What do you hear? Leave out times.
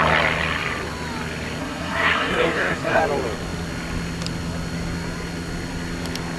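Van's RV-4 light aerobatic plane's engine and propeller droning as it flies a smoke loop.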